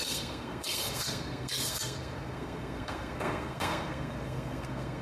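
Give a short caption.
Cooked vegetables and stock poured from a stainless-steel wok into a plastic blender jar, with clanks and scrapes of the metal wok and ladle.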